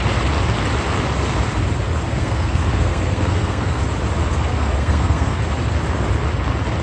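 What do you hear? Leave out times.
Steady rushing noise with a low rumble underneath.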